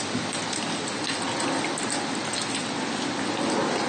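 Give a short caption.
Boerboel puppy chewing and gnawing a raw lamb's heart: irregular short wet smacks and clicks of teeth and tongue on the meat, over a steady background hiss.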